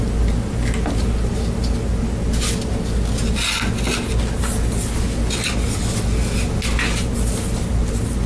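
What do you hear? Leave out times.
Scattered light clicks and scrapes of small wooden parts being handled on a workbench.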